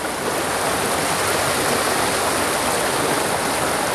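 Steady rushing noise of flowing water, even and unbroken.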